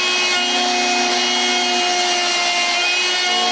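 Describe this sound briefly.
Bosch Colt trim router on a CNC machine milling a bamboo board with a two-flute bit: a steady high motor whine over the rasp of cutting, its pitch wavering as the bit moves through the wood. Lower tones from the machine's stepper motors change in steps underneath.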